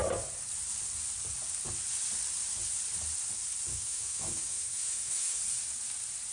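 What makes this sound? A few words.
frying pan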